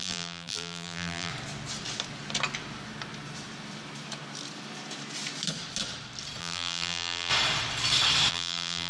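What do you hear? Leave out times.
Hand tools working on the bolts of a Nissan 300ZX's driveshaft, heard as scattered sharp metallic clinks and taps.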